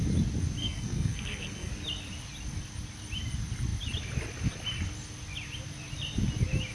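Wind rumbling on the microphone, with small birds chirping short high calls about every half second.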